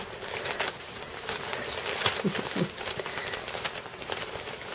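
Miniature schnauzer puppies play-biting and tussling on newspaper and a blanket: light rustling of paper with scattered small clicks, and two short low puppy grunts about two and a half seconds in.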